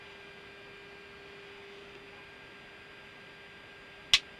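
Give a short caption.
Steady hum and hiss of a Boeing 737-800 cockpit on the ground during engine start.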